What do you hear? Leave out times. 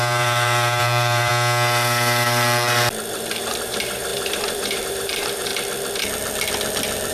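Electric hair clippers buzzing steadily as they shear down thick sheepskin wool.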